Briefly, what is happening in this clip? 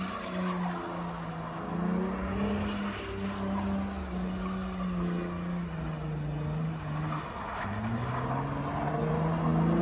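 A car doing donuts in its own tyre smoke, tyres squealing and skidding on the asphalt. The engine is held at high revs.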